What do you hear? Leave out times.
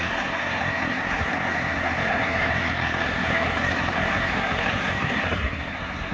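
John Deere 3038E compact tractor's three-cylinder diesel running steadily as the tractor drives.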